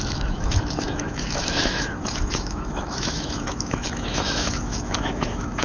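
Footsteps and light scuffing on an asphalt path during a slow dog walk, heard as many small irregular clicks and crunches over a low hiss.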